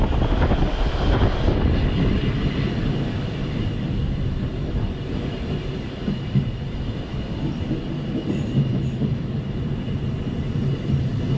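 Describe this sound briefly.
Glacier Express train running along the track, heard from aboard.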